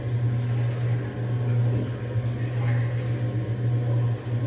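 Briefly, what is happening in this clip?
Bulk milk tank's agitator running, a steady low motor hum over the churn of milk being stirred in the stainless steel tank.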